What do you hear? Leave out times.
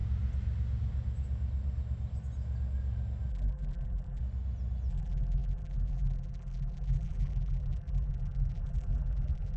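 Diesel freight train locomotives rumbling with a low, steady throb that grows gradually louder.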